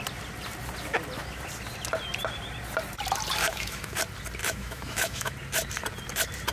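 Kitchen knife slicing lemongrass stalks on a wooden chopping board: sharp knocks of the blade striking the wood, a few at first, then steady at about two a second.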